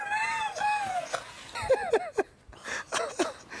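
A man's drawn-out, high-pitched cry from a hard slip and fall on snow, followed by short bursts of laughter.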